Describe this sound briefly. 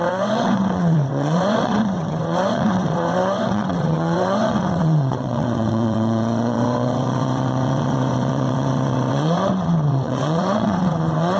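Ford RS1700T rally car's turbocharged four-cylinder engine idling.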